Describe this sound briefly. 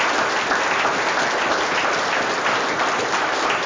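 A small audience applauding steadily, many hands clapping at once.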